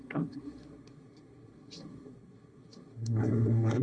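A steady, low motor hum starts suddenly about three seconds in, after a quiet stretch broken by one click.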